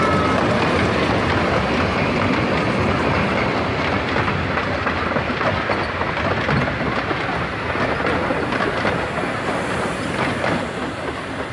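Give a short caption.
Hunslet 0-4-0T narrow-gauge steam locomotive and its coaches running past, wheels clicking quickly over the rail joints.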